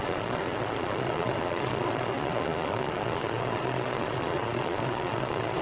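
Steady, even background hiss with no distinct events: the room tone of a small workshop.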